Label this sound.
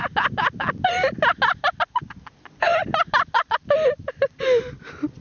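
laughter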